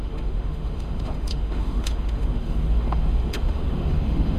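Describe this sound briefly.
Low steady rumble inside a car's cabin, growing slightly louder, with a few faint scattered clicks.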